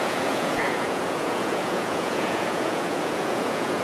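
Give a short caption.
Whitewater rapids of the Salmon River rushing steadily, a continuous even roar of churning water with no break.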